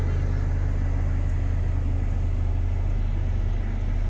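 LiuGong single-drum road roller's diesel engine running steadily as the roller drives forward, a loud, even low drone.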